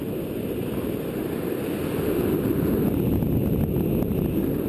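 Wind buffeting an action camera's microphone on a paraglider in flight: a loud, steady rumble that slowly grows louder.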